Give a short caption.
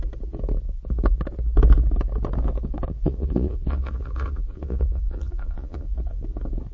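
Fingernails tapping and scratching on a small perfume bottle held right against the microphone's mesh grille. Many quick clicks over a constant low rumble of close handling noise.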